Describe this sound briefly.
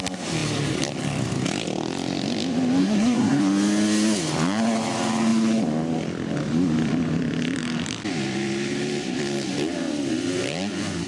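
Motocross bike engines revving hard, their pitch climbing and dropping over and over as the throttle opens and shuts. At times more than one bike is heard at once.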